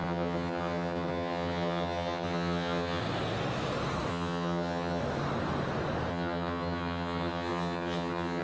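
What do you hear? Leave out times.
Steady street traffic noise, with car engines running and cars passing.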